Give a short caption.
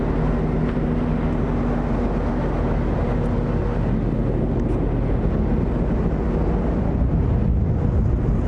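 Steady hum of a ship's machinery under a constant rush of wind and sea on the open deck.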